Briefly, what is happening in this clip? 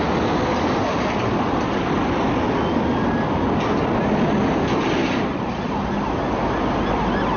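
Police vehicle sirens in a convoy with road traffic noise.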